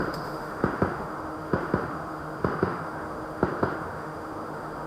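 Soft clicks and clacks of the bolt of a CZ 457 .22 rimfire bolt-action rifle being worked between shots, a few faint strokes about a second apart.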